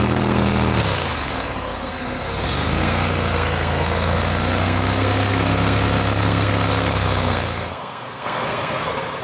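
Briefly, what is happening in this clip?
LEGO Boxer 2 vacuum engine running fast on suction from a vacuum cleaner, a steady mechanical hum over the vacuum's rushing noise.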